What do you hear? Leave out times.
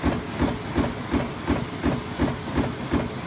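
A stamping press running continuously.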